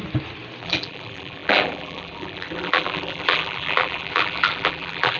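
A wide pan of biko, glutinous rice in a sweet coconut-milk syrup, cooking hot with a steady sizzle. Sharp clicks come over it, sparse at first and then about two a second from about halfway through.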